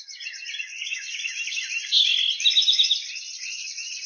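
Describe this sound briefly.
A dense chorus of small birds chirping.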